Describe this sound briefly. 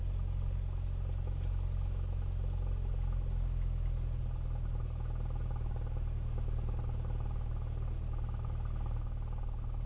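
Cessna 172's piston engine and propeller running at low taxi power, heard from inside the cabin as a steady low drone.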